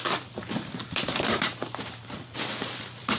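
Cardboard box being torn open and white packing material pulled out of it, crinkling and rustling with several sharp crackles.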